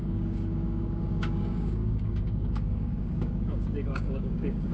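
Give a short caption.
A 3-tonne JCB mini excavator's diesel engine running steadily under load, heard from inside the cab, with tones that shift in pitch as the arm works.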